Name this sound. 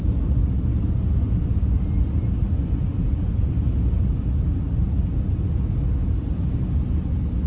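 car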